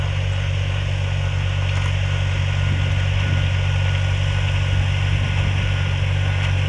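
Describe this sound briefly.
Engine of a FourJet self-propelled crop sprayer running steadily while it sprays, growing gradually louder as it comes closer.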